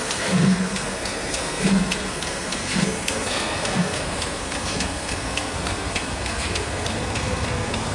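Steam locomotive pulling away with its train: heavy exhaust chuffs about once a second, quickening a little and fading as it moves off, over a steady rumble and clicking of wheels on the track.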